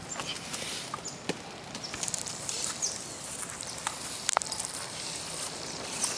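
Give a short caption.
Outdoor park ambience: many short, high bird chirps over a steady rustle.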